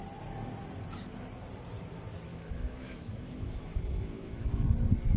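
Birds chirping, short high falling chirps about three times a second, over a steady high-pitched insect drone. A low rumble on the microphone grows louder near the end.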